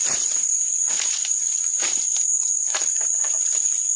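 Steady, high-pitched chirring of insects, with scattered short rustles and clicks from handling among dry reeds.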